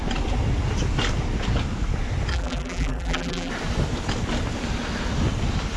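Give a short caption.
Wind buffeting a GoPro's microphone on a mountain bike riding down a rough trail. Under it run tyre noise and frequent short rattles and knocks from the bike over the ground.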